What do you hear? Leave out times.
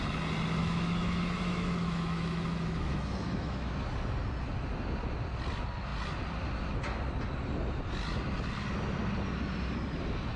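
Caterpillar IT28F loader's diesel engine revving and working as the machine pulls away, over a steady low engine rumble.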